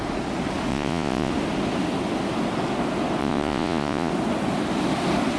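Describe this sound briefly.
Steady rush of wind on the microphone of a camera carried by a paraglider in flight.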